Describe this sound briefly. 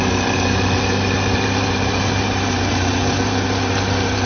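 Caterpillar D6R XL bulldozer's diesel engine running steadily.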